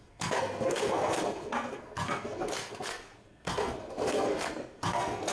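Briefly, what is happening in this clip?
Toy gun being fired: a rapid series of sharp pops and clicks, often two or three in quick succession with short gaps between groups.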